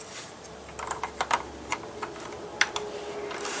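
A scatter of faint, irregular clicks of LEGO plastic pieces as the wall panel of the model's prison section is pushed out.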